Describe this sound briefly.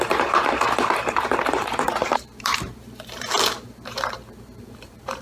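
Clicks of a plastic shaker bottle and scoop.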